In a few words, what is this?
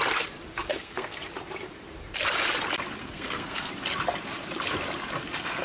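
soup pot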